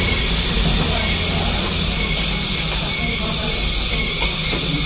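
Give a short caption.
Steady high hiss, with a few faint clicks of spoons and dishes during a meal.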